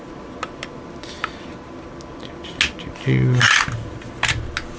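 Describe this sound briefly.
Small metallic clicks, knocks and scrapes of a CZ P-09 pistol being reassembled by hand, its slide, barrel and recoil spring going back onto the frame.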